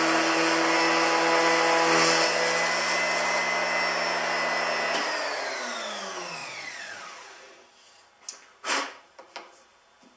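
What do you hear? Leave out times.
Table-mounted router starting up with a rising whine and running steadily.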